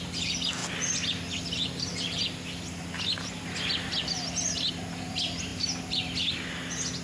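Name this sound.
birds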